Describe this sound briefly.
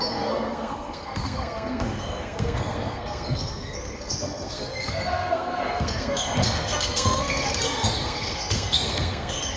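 Basketball dribbled and bouncing on a hardwood gym floor, with sneakers squeaking and people's voices, all echoing in a large gym.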